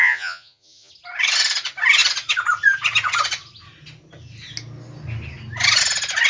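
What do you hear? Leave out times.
A pair of white-crested laughingthrushes calling together in loud bursts of rapid, repeated notes.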